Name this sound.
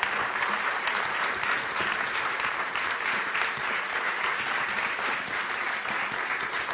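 audience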